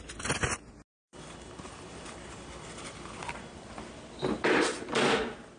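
A plastic bag rustles briefly near the start. After a cut, two loud short clatters come about half a second apart, as household items are handled at a kitchen counter.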